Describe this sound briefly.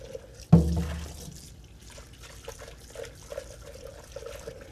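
Tap water running into a kitchen sink while a blender jar is rinsed out.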